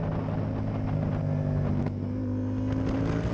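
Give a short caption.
Yamaha MT-07 parallel-twin engine running through a Mivv Delta Race aftermarket exhaust while riding. The engine note rises under throttle, falls off, and changes pitch suddenly several times as gears are shifted, with wind noise on the microphone.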